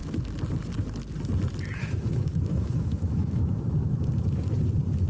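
Heavy rain pattering on a rain-jacket hood close to the microphone during a thunderstorm, with a steady low rumble under it.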